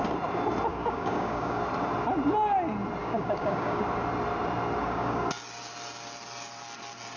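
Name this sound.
Tesla coil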